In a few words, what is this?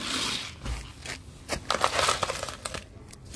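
pouring kibble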